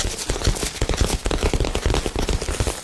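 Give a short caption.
Fingers rubbing and tapping a black fabric cover held tight over a microphone, very close.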